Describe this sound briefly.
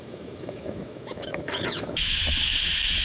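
Rainwater splashing and sloshing into plastic buckets and metal pots as they are filled and moved, with scattered knocks and clanks of the containers.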